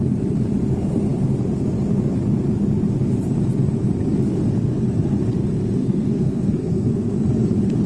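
Steady low drone of a jet airliner in flight, heard inside the passenger cabin.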